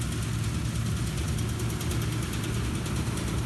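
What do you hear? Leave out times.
Claas combine harvester running in a wheat field, its diesel engine and threshing machinery making a steady hum that grows louder as it approaches.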